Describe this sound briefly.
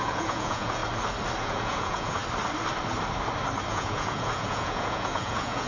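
Steam locomotive hauling a train of coaches past: a steady rushing hiss of steam and running noise.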